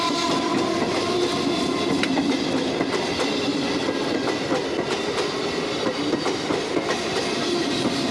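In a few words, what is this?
train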